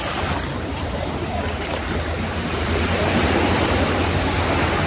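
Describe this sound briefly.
Small waves breaking and washing up the sand at the water's edge, with wind rumbling on the microphone.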